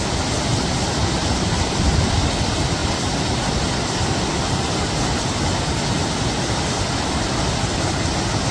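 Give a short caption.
Waterfall rushing.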